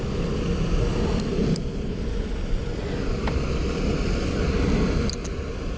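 Wind rumbling steadily on the microphone, with a few faint clicks.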